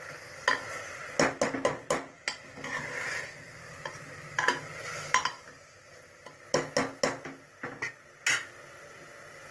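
Metal spatula scraping and knocking against the inside of an aluminium pressure cooker as chapatis are turned in chutney. It makes a run of irregular clinks, bunched in two flurries, over a steady sizzle.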